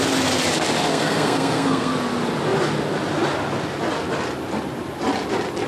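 Dirt-track race car engines running at a distance, slowly fading as the cars move away down the track, with a short click just under half a second in.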